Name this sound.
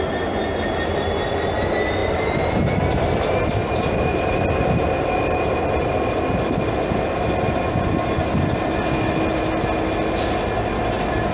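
diesel locomotive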